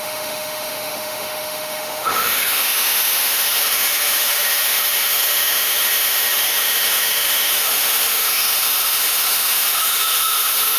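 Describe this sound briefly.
A shop vacuum runs steadily as dust extraction.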